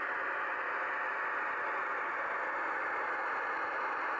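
Model diesel locomotive's sound decoder playing a steady diesel engine running sound through its small onboard speaker. It sounds thin, with almost no bass.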